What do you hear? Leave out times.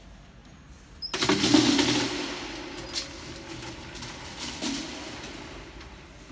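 Plastic tote boxes rolling on the gravity roller tracks of a pipe-and-joint karakuri chute rack: a rapid rattling clatter of the rollers with sharp knocks as boxes strike the stops.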